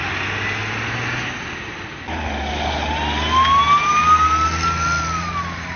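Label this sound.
siren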